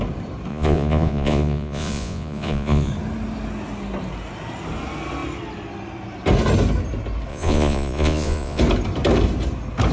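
Mack LR garbage truck with a Curotto-Can automated arm at work: the engine running under several sharp bangs and clatters of a plastic cart being tipped and dumped into the hopper, with a rising then falling hydraulic whine in the middle and short hisses of air from the brakes.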